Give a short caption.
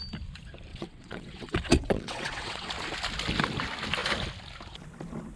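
Knocks and clatter of gear being handled in a fishing kayak, over a steady wash of water and wind noise. There are several sharp knocks.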